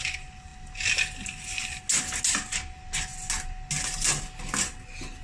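Irregular metallic clinks, taps and scrapes of hand-tool work inside a refrigerator's freezer compartment as a new evaporator plate is fitted, with a sharp clink about one and a half seconds in as the loudest.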